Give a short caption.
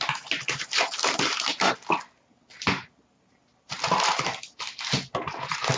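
Foil wrappers of Upper Deck Series Two hockey card packs crinkling and tearing as the packs are handled and ripped open. Irregular rustles and crackles.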